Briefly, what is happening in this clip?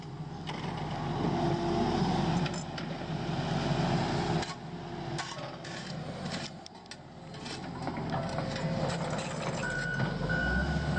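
Diesel engines of a mini excavator and a front-end loader running under load as they move dirt.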